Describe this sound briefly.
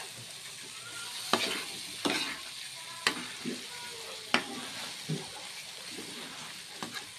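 Eggplant, fried anchovies and chili paste sizzling in a pan while a spatula stirs and scrapes them, with sharp clacks of the spatula against the pan.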